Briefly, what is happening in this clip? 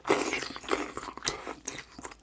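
Chewing and slurping of spicy beef-intestine hot pot with noodles.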